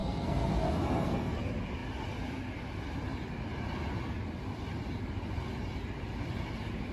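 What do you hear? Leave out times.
Intercity passenger train passing close along the near track.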